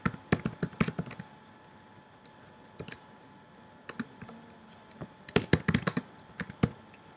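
Typing on a computer keyboard in bursts: a quick run of keystrokes at the start, a few scattered keys in the middle, and another quick run about five and a half seconds in.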